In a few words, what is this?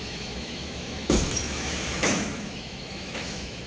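boxing gloves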